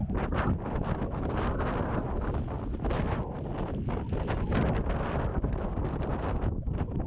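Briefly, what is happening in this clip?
Wind buffeting the camera microphone in an open boat.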